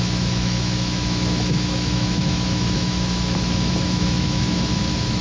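Steady low electrical hum and hiss, with a couple of faint ticks about one and a half and two and a half seconds in.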